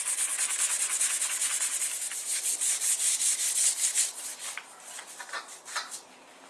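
Hand sanding with a sheet of wet and dry abrasive paper on a plastic dinghy hull: quick back-and-forth rubbing strokes that thin out to a few separate strokes and stop about six seconds in. The paper is polishing up a dull, scraped-flat plastic weld repair to a smooth finish.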